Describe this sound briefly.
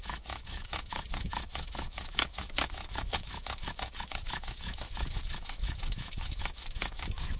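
Hazel bow drill running.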